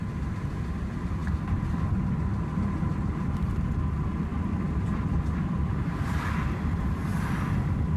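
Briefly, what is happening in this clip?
Steady road and engine rumble inside the cabin of a Ford Mondeo TDCi diesel driving along.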